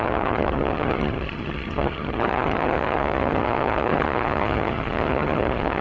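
Wind buffeting the microphone of a camera riding on a mountain bike moving fast down a dirt fire road, mixed with the rumble of tyres on gravel. It swells into a louder gust about two seconds in.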